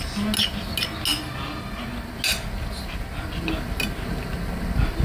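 Metal spoon clinking and tapping against a ceramic plate while rice is scooped: a handful of short, sharp clinks in the first half, the loudest about two seconds in.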